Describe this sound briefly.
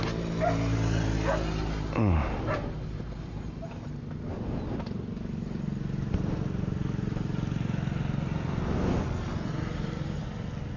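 A motorcycle engine running steadily.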